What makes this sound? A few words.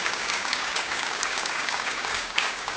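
applause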